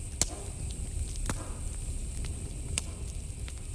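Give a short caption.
Steady low rumble with a few sharp crackling clicks scattered through it, about four in all.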